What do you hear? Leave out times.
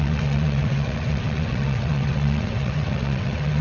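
Steady low machine hum that holds the same pitch and level throughout.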